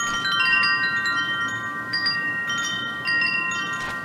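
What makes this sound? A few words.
wind chime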